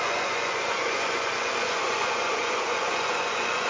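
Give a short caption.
Sachs KM48 single-rotor Wankel engine, newly rebuilt, running steadily on a test stand.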